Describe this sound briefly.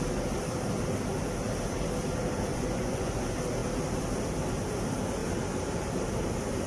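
Steady, even machine noise of an automatic animal-feed pellet production line running, with no separate knocks or beats standing out.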